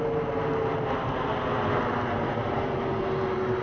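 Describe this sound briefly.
Aircraft flying overhead: a steady engine drone whose tone slides slowly down in pitch.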